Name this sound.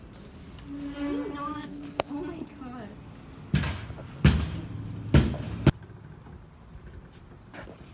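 stall gate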